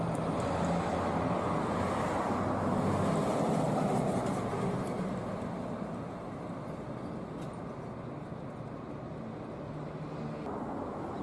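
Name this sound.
truck traffic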